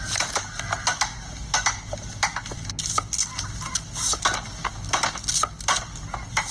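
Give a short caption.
Knives and a cleaver chopping vegetables on wooden chopping boards.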